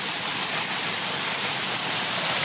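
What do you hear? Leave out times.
Storm water rushing and churning into a catch basin under a steel grate: a steady, loud rush of falling, splashing water. It is the roof's held rain water suddenly draining through a freshly thawed, previously frozen underground rain leader.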